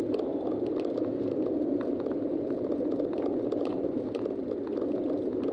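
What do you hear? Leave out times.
Steady driving noise inside a moving car's cabin, with light clicks and rattles scattered throughout.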